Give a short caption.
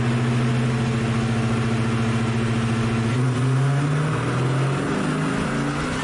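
Ford Mustang GT's V8 engine running steadily on a chassis dynamometer.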